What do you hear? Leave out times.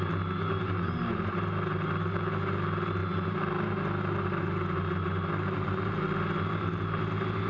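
DJI Phantom 1 quadcopter's motors and propellers running, a steady multi-tone drone heard close up from the camera it carries, with wind rumbling on the microphone.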